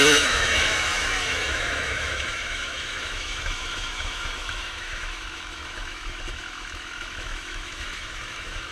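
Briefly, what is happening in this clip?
1995 Honda CR250R's single-cylinder two-stroke engine, fitted with Pro Circuit pipes, being ridden on a trail. It revs up hard in rising pulls several times, with quieter running off the throttle between.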